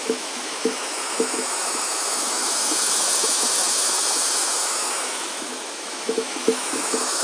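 High-pitched hiss from a ConXeasy amplified speaker with nothing playing: the noise of its built-in amplifier. It swells to its loudest about halfway, dips, then comes back, with a few faint ticks near the start and again near the end.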